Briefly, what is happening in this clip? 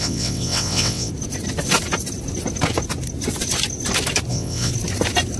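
Insulated wire being pulled by hand through the core of a microwave oven transformer and wound into a new secondary coil: irregular light clicks, scrapes and rustles, with a few sharper taps.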